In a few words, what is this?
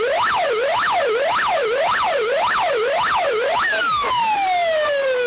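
siren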